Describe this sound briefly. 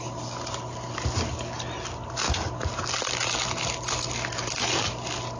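Clear plastic wrap around a bundle of cigars crinkling in irregular bursts as hands grip and pull at it.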